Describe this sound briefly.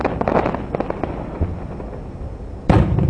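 Aerial firework shells bursting over the sea.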